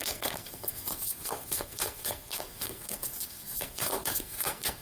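Deck of tarot cards being shuffled by hand: a quick, irregular run of crisp card clicks and slaps.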